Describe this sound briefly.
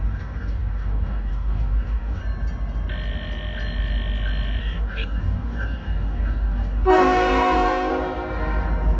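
Nathan K5HLL-R2 hybrid five-chime air horn on a CSX ET44AH locomotive sounding four blasts.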